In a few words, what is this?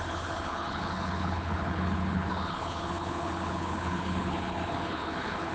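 electric motor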